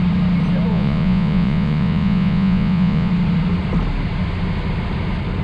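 Yamaha MT-09 SP three-cylinder motorcycle engine idling while stationary, with a steady low hum that drops away about three and a half seconds in.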